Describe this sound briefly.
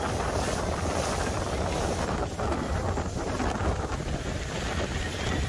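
Speedboat running fast over open water: a steady rush of wind and churning wake over the engine's low rumble, with wind buffeting the microphone.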